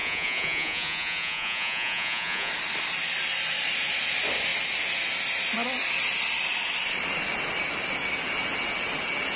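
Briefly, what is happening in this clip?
Handheld electric angle grinder running at full speed against steel rebar, giving a steady high whine with a grinding hiss.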